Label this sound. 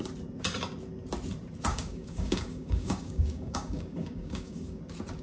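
utensils in bowl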